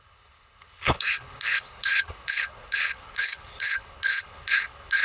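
A steel hand file drawn in quick, even strokes across the edge of a forged and heat-treated hex-bar steel chisel, about eleven strokes at roughly two a second starting about half a second in. Each stroke scrapes with a metallic ring: a file test of the edge's hardness.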